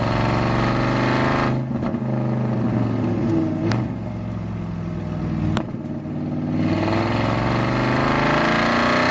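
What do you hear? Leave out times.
Aston Martin Vantage GT4's V8 engine heard from inside the cockpit at racing speed. Its pitch falls in steps through downshifts as the car brakes for a slow corner.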